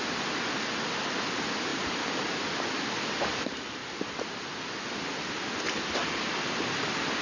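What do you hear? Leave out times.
A steady, even rushing noise.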